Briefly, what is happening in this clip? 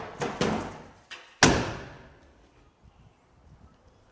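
Pro kick scooter slamming down on concrete during tricks: a few sharp clatters.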